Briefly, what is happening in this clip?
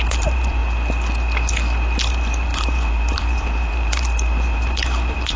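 Close-miked biting and chewing of fried chicken nuggets, with scattered sharp crunches and mouth clicks. Under it runs a steady low hum with a faint steady high whine.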